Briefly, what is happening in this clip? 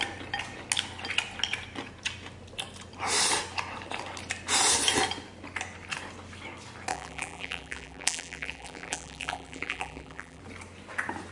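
Close-up eating sounds: chopsticks clicking and scraping against a ceramic bowl and a metal tray.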